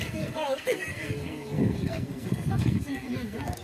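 Several people talking indistinctly at once, background chatter with no clear words.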